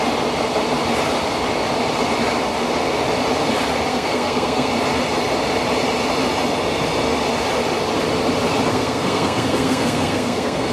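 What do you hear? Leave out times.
EF210-300 electric locomotive and its container freight train passing at speed.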